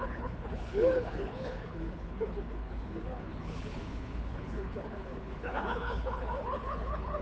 Innsbruck, vogelweide, Waltherpark, Österreich - Frühling im Waltherpark/vogelweide
walther, park, vogel, weide, leise musik, jogger, reden, lachen, husten, fahrradweg, fahrradketten, gitarre, singen, glocken, käfiggeräusch, fußball gegen gitter, waltherpark, vogelweide, fm vogel, bird lab mapping waltherpark realities experiment III, soundscapes, wiese, parkfeelin, tyrol, austria, anpruggen, st.